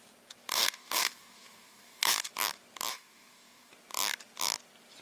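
Plastic comb teeth strummed with a fingernail: seven short rasps in twos and threes.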